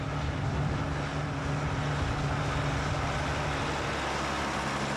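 Farm tractor's diesel engine running steadily as the tractor, pulling a tank trailer, drives along a dirt track towards the listener. It grows louder over the first second, then holds an even hum.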